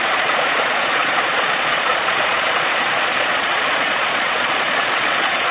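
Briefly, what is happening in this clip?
Mountain stream water pouring in a small cascade down a mossy rock cleft: a steady rushing and splashing.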